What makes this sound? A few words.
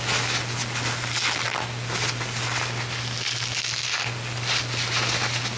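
tissue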